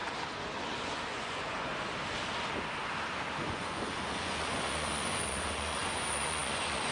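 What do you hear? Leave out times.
Berlin S-Bahn electric train running in past the platform.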